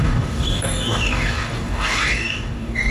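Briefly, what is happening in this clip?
A door squeaking on its hinges in a few high squeals, one falling and one rising in pitch.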